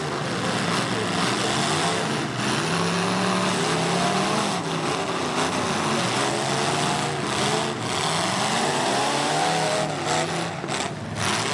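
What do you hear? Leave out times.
Demolition derby cars' engines revving hard, their pitch repeatedly rising and falling as the cars push and ram one another, with sudden knocks and crunches of car bodies colliding.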